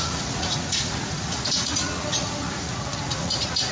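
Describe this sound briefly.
Long metal cooking sticks scraping and tapping across a large round flat-top griddle in quick irregular strokes as food is stirred and pushed, over a steady sizzle of frying food and a low hum.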